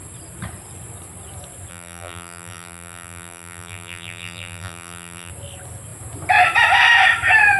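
A rooster crows once, loud, starting about six seconds in: one long call that falls in pitch at its end. Before it, a quiet rural background with a few faint small-bird chirps.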